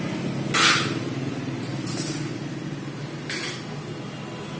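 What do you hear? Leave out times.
Steady low rumble of street traffic.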